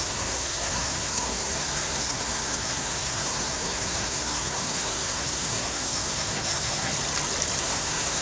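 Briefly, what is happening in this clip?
Ground-level fountain jets arcing up from nozzles in the paving and splashing steadily onto the wet stone.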